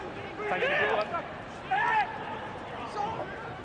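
Two short shouted calls from players on a rugby pitch, about a second in and again about two seconds in, over steady low ground noise.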